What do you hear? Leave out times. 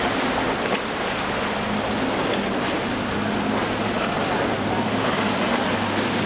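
Outboard motors of centre-console boats running at speed past, over the hiss of hull wash and waves.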